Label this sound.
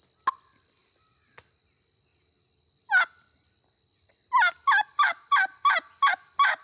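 turkey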